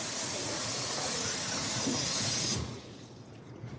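A steady rushing hiss like water running from a tap, which stops abruptly about two and a half seconds in.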